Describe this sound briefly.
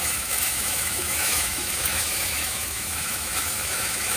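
Sliced onions, curry leaves and ginger, garlic and green-chilli paste sizzling in oil in an enamelled pot, stirred with a silicone spatula.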